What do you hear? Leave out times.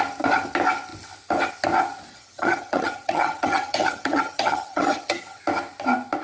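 Wooden spatula stirring cashews and raisins frying in ghee in a nonstick pan.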